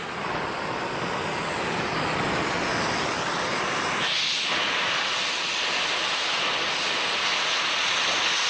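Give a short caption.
Oxy-fuel cutting torch cutting into a cast auger pilot bit.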